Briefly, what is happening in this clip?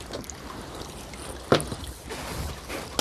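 A hooked crucian carp splashing and sloshing at the water's surface as it is played in and netted.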